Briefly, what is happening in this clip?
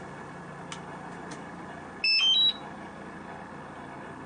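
DJI Mavic Mini drone.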